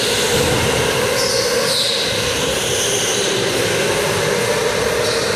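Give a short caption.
Several electric go-karts racing around an indoor track, their motors whining high and gliding up and down in pitch as karts pass, over a steady drone.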